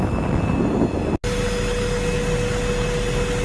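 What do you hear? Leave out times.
Helicopter cabin noise: a steady rotor and engine drone.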